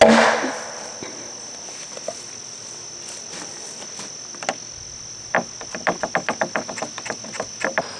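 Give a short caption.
Blows driving a wooden wedge into an oak sill joint.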